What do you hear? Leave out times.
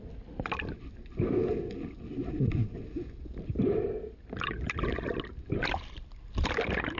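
Underwater sound from a diver's camera during a freedive.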